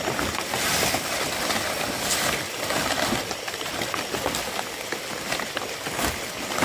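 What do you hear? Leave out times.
Dried palm leaves rustling and crackling as they are handled and stacked, with scattered crisp clicks and several louder rustles.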